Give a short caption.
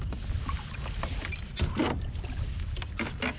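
Wind rumbling on the microphone and water slapping and splashing against a kayak hull while a fish is played on rod and line.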